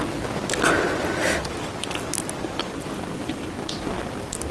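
Close-miked eating sounds: wet, crunchy chewing of sour bilimbi (belimbing wuluh) fruit in spicy rujak sauce. A few sharp crackly crunches and clicks come through, the loudest about half a second in, with two more near the end.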